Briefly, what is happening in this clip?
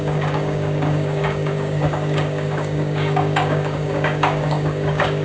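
Candy Grand'O Vita washing machine tumbling a wash load.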